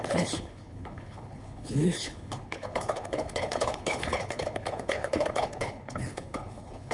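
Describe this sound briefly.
Wooden spatula beating egg into choux pastry dough in a stainless steel saucepan: rapid, continuous scraping and slapping against the pan's sides and bottom, with a few short breaks. The paste is being worked until it is smooth and sticky.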